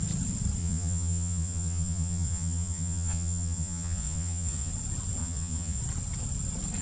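Steady high-pitched drone of insects over a low rumble, with a few faint ticks.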